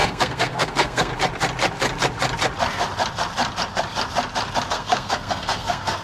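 Belt-driven chaff cutter chopping green fodder, its flywheel blades slicing in an even rhythm of about five cuts a second. The chopping stops abruptly near the end.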